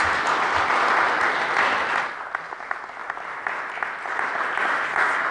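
Congregation applauding, a dense spell of clapping that thins out about halfway so that single claps stand out, then fades away near the end.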